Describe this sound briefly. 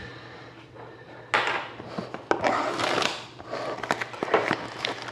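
Plastic shrink-wrap being torn and crinkled off a sealed trading-card box.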